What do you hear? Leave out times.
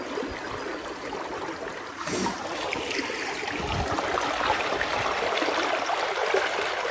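Water rushing through a breach torn in a beaver dam, a steady flowing rush.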